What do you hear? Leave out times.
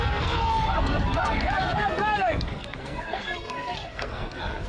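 Several voices shouting at once on a football pitch.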